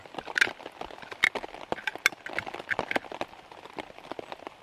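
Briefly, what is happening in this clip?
Rain falling on a tarp shelter: heavy drops land as irregular, sharp taps and clicks over a faint steady patter.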